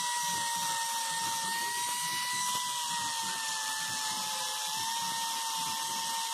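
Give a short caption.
Handheld angle grinder running at full speed with a steady high whine over a hiss, its disc grinding the steel of a hammer head and throwing sparks.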